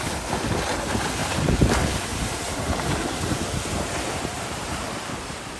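Wind buffeting the microphone over the rush of spray and wake from a speedboat hull planing across choppy water, gusting louder about one and a half seconds in and easing a little near the end. There is no engine note: the boat is driven by an electric outboard.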